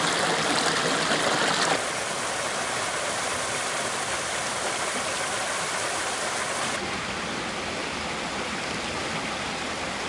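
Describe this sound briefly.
Shallow woodland brook flowing over rocks: a steady rush and trickle of water with many small splashes.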